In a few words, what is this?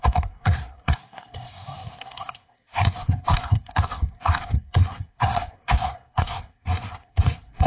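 stone pestle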